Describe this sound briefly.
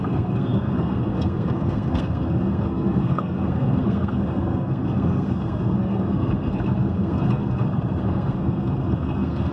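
Car cabin noise while driving along a wooded road: a steady low rumble of tyres and engine, with a few faint ticks.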